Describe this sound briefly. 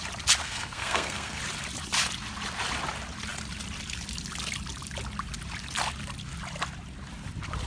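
Shallow muddy water splashing and trickling as a woven bamboo scoop basket (chhneang) is dipped and lifted, water running off and through its weave. The splashes come in scattered patches, with a few sharp clicks among them.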